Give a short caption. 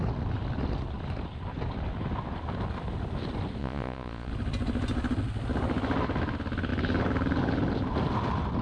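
Dual-sport motorcycle engine running while riding, its steady note coming and going several times as the throttle is opened and eased, over constant wind rumble on the microphone.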